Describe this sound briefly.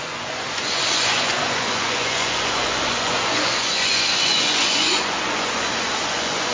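Loud steady hissing noise, with a harsher high hiss that cuts in and out abruptly.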